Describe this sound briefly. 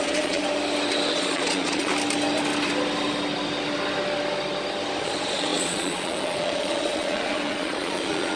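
Pit-type gas carburizing furnace machinery humming steadily, with a few held tones, as the furnace lid is lowered and closed.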